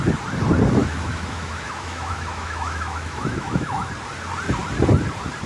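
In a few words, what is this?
siren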